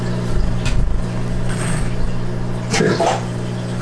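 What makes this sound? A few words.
aquarium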